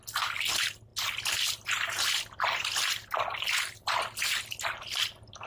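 Shallow water splashing and sloshing in short, repeated splashes, about two a second, as hands scoop river water into a plastic sack and swirl it to rinse it.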